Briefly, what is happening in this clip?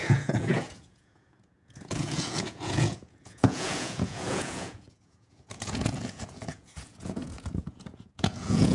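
Corrugated cardboard shipping box being shifted and scraped on a table, its packing tape torn open and the flaps pulled back. The sound comes in several bursts of scraping and tearing, separated by short pauses.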